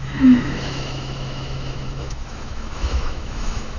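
A woman's brief, soft hum-like vocal sound about half a second in, then faint breathing and a few small ticks over a quiet, low, steady background hum.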